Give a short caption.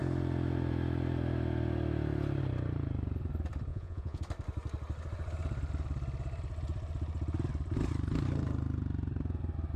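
Dirt bike engine revving.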